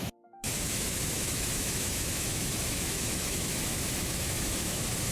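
Turbulent white water rushing loudly and steadily, with a brief dropout about half a second in.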